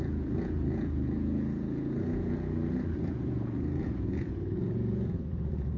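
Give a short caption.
Can-Am Renegade X mr 1000R's V-twin engine running under load and revving up and down as the ATV works through a flooded, muddy trail.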